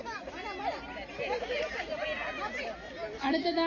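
Several voices chattering and overlapping at once; near the end one louder voice starts speaking over them.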